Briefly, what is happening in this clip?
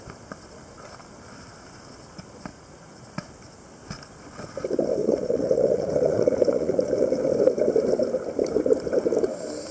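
Scuba diver breathing through a regulator underwater.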